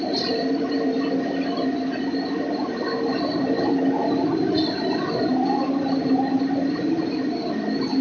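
Concrete pump truck and concrete mixer truck running steadily while concrete is pumped up the boom: a continuous mechanical drone with several held, slightly wavering hums.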